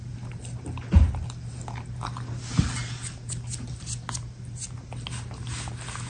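A small dog eating from a stainless steel bowl: quiet chewing and crunching with many small clicks, and two dull knocks, about a second in and near three seconds.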